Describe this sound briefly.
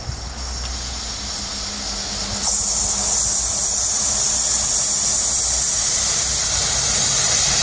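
Electric-locomotive-hauled passenger train approaching and passing at speed.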